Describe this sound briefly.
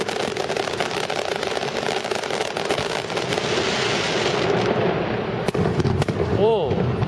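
Aerial fireworks shells bursting overhead in quick succession, a dense run of sharp pops and bangs.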